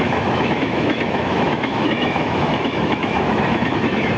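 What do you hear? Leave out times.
Indian Railways express train passing through a station at speed.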